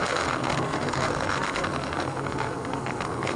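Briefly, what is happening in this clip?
A car's engine and road noise as picked up by a dashcam in a moving vehicle: a steady rumble with many small clicks and rattles.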